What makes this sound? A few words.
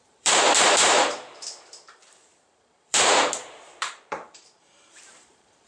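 pistol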